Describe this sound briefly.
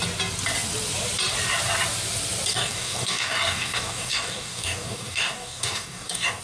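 A metal spoon scrapes and knocks against a cast iron Dutch oven as chopped sausage is stirred, with the sausage sizzling underneath.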